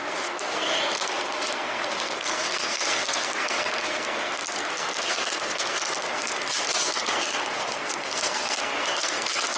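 Thin plastic protective sleeve crinkling as a tablet is pulled out of it: faint scattered crackles, coming thicker near the end.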